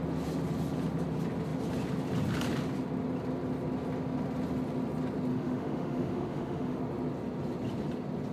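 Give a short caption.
Scania L94UB bus's diesel engine and ZF automatic gearbox heard from inside the passenger cabin while driving: a steady engine drone, with a few sharp knocks and rattles from the body.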